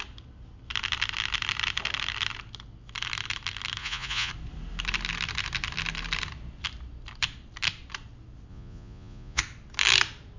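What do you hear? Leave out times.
Typing on an HMKB TKL mechanical keyboard with lubed Cobalt POM switches on a steel plate and GMK Fro.yo keycaps. It starts with separate keystrokes.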